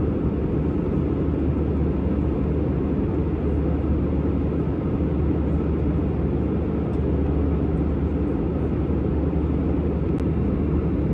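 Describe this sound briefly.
Steady cabin roar of an Airbus A320-200 in flight, heard from inside the economy cabin: engine and airflow noise, deep and unchanging.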